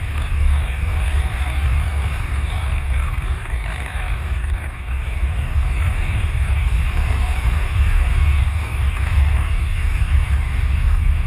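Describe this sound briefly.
Wind noise from airflow rushing over an onboard camera's microphone on an RC plane in flight: a steady heavy rumble with a hiss over it, and no clear motor tone.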